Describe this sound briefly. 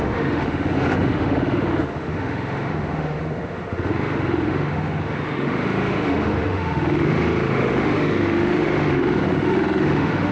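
A small motorcycle engine running as it rides along a lane.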